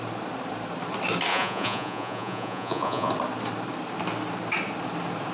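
Light handling of small hand tools: a short scratchy scrape about a second in, then a few sharp little clicks, over a steady background hum.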